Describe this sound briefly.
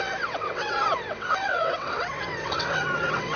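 Several puppies whining and whimpering: a dense run of short, high, sliding whines overlapping one another.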